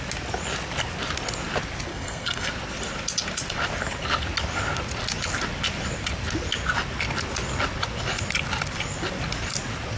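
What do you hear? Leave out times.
Chewing and lip-smacking of a person eating cooked shrimp, with many sharp clicks and crackles of shrimp shell being cracked and peeled by hand.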